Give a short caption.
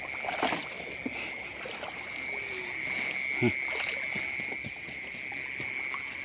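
Frogs calling.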